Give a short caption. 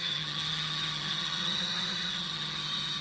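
Dead Cat quadcopter's electric motors and propellers whining in flight.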